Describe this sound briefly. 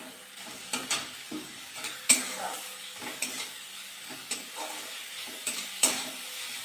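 Metal spatula scraping and knocking against a metal kadai while a thick onion-and-spice masala is stirred and sautéed, with a soft sizzle of frying underneath.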